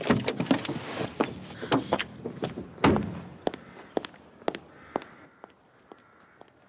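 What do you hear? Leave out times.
Car door handle clicking and the door opening, with a series of sharp knocks.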